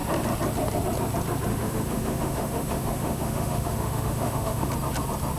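Gauge One (1:29 scale) model train cars rolling across a steel trestle bridge: a steady low rumble with many small clicks of wheels on the rails.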